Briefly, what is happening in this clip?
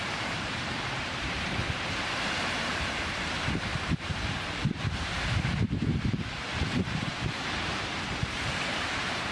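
Wind buffeting the microphone in irregular gusts over a steady wash of small waves breaking on the shore of a breezy bay.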